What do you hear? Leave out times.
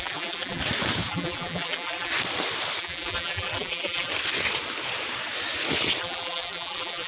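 Footsteps and rustling through dry grass and forest undergrowth, with scattered light crackles and a few louder swishes along the way.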